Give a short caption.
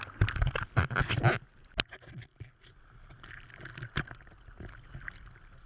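Surf water churning and splashing over a camera in the waves, in uneven rushes of noise.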